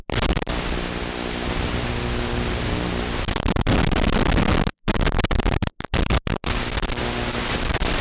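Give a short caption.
Onboard audio of a Turbo Timber UMX model plane in flight: a loud, steady hiss and wind rush, with the buzz of its electric motor and propeller showing through more strongly at times.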